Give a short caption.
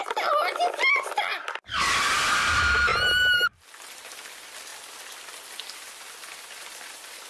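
Brief voices.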